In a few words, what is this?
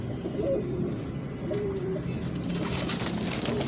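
pigeon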